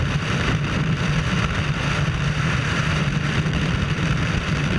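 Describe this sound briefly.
Skydiving freefall wind rushing over a helmet-mounted camera's microphone, a loud steady rush.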